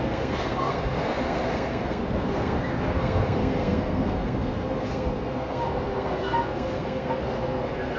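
Container freight train running through the station: a steady rumble and clatter of wagon wheels on the rails, with a faint steady tone and a few short squeaks.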